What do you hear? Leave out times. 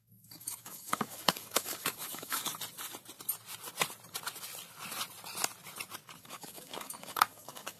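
Paper and cardboard packaging being handled: crinkling, rustling and small crackles.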